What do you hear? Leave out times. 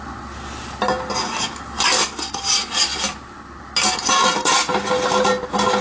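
Metal kitchenware being handled: a round metal cake tin and a stainless steel mixing bowl clattering and scraping in two bursts of ringing clanks.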